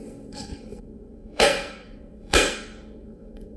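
Two sharp hand claps about a second apart, each with a short echo: hands clapped together to swat fruit flies in midair.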